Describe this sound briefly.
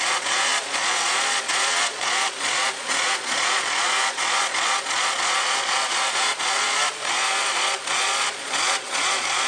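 Engines of two lifted mega mud trucks at full throttle, straining against each other in a chained tug-of-war pull.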